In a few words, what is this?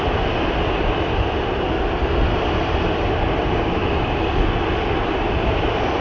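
jet engine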